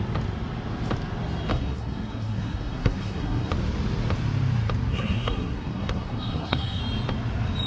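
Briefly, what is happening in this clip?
Steady low rumble of passing street traffic, with faint light knocks of a knife blade cutting through dough onto a wooden board.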